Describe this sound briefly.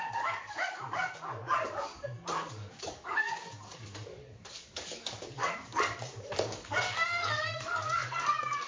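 Several dogs barking and yipping in excited play, in short bursts throughout, mixed with people's voices.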